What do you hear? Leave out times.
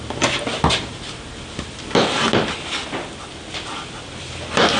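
Kitchen knife cutting a cucumber into sticks on a wooden cutting board.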